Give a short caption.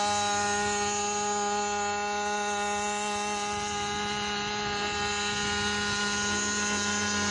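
eirobotix D130 X4 petrol-electric hybrid quadcopter in flight: its combustion engine-generator and rotors make a steady hum that holds one pitch and grows louder as it comes closer.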